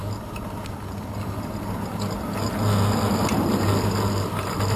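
Wind and road rumble picked up by a handlebar-mounted action camera on a moving bicycle, with a few sharp clicks and rattles from the mount. It gets louder about three seconds in.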